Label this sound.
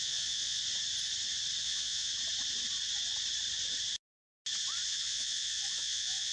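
insects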